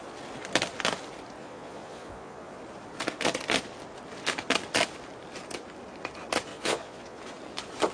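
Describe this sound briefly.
Hammer tapping nails into the log wall to fasten a tarp: runs of quick, sharp taps, several to a run, with short pauses between the runs.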